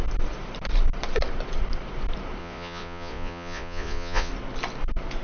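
A metal spoon and fork scraping and clicking against plastic plates as the last noodles are scooped up, many short clicks in quick succession over a low rumble.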